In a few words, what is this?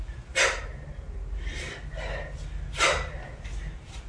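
breathing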